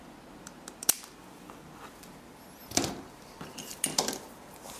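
Scissors snipping through a four-way ribbon cable, one sharp click about a second in. Then a knock and a few small knocks and rustles as the scissors are set down and the cable is handled on a cutting mat.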